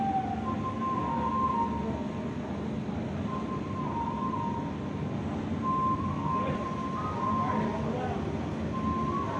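Busy-hall ambience: a steady wash of indistinct voices and noise, with a high, steady whistle-like tone that sounds on and off several times, shifting slightly in pitch.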